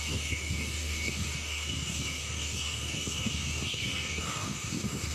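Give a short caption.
Double-spindle CNC mill-turn machine running.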